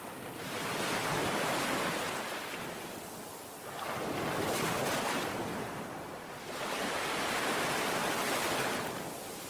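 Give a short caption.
Sea waves breaking against a rocky outcrop and washing back.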